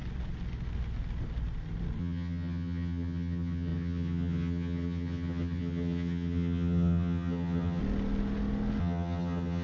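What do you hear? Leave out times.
Pickup truck engine running while driving on a wet, muddy gravel road, heard inside the cab over a steady hiss of tyres and rain. The engine note shifts with speed, and late on it climbs quickly and settles at a higher pitch.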